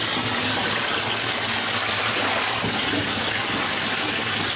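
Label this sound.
running water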